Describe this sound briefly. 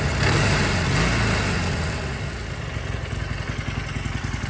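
Harley-Davidson XL1200 Custom Sportster's air-cooled 1200 cc V-twin idling just after starting.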